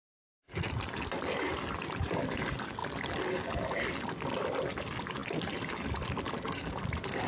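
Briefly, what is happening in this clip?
Thick ginger gravy simmering in a steel pan, bubbling and popping softly, with a spoon stirring through it.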